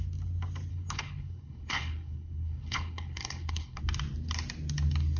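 Clear plastic rhinestone transfer mask being slowly peeled up off a flock template, giving faint, irregular crackles and clicks, one louder click a little past one and a half seconds in. A low steady hum runs underneath.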